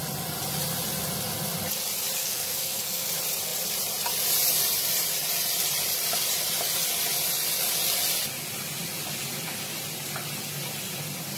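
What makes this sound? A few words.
frying food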